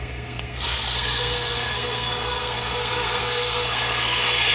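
Small electric motor of a radio-controlled amphibious toy truck whining steadily as it drives in the water, starting about a second in with a brief rise in pitch.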